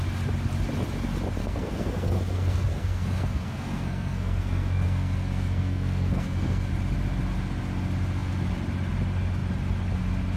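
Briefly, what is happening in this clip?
A small boat's engine running steadily at low speed, a deep, even hum.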